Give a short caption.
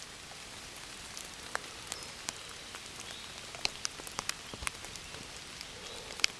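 Light rain falling on forest leaves and leaf litter: a steady soft hiss with scattered sharp drops striking at irregular moments.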